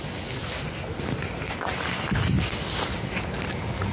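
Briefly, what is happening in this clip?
Footsteps and clothing rustle of a person walking with a handheld phone, with scattered clicks of handling noise on the microphone.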